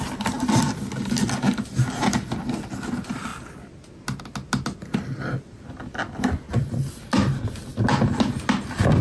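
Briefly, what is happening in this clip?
Hard plastic parts of a toy potion bottle being handled: irregular clicks, taps and light scraping as the bottle is turned and its funnel-shaped top piece is moved.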